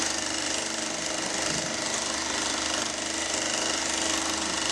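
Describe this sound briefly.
Sewing machine running steadily at speed, its needle stitching thread into fabric with a rapid, even rattle.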